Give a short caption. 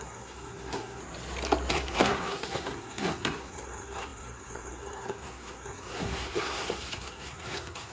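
Cardboard laptop box and its molded pulp packing inserts being handled: scraping, rustling and knocks of cardboard and paper.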